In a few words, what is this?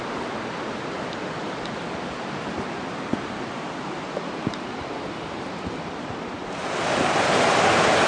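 river water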